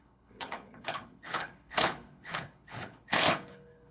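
Cordless impact wrench with a 14 mm socket tightening the bracket bolts in about seven short trigger bursts, roughly two a second, the last one the loudest.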